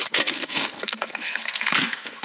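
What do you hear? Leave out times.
A wooden-handled pick digging into rocky, gravelly ground.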